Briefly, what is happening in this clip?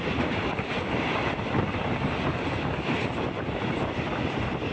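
Passenger train running along the track: steady rumble and clatter of the wheels on the rails, heard from inside a moving carriage.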